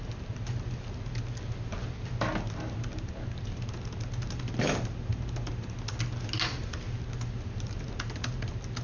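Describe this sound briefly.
Laptop keyboard typing, a steady patter of key clicks with a few louder knocks, over a steady low hum.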